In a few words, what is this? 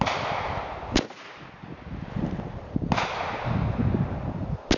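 rifle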